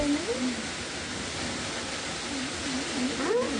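Low voices of a family talking quietly while eating, over a steady hiss; one voice rises briefly and louder near the end.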